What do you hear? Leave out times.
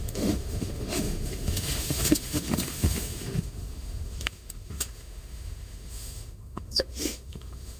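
Scattered clicks, taps and light knocks of small items being handled, over a low steady rumble.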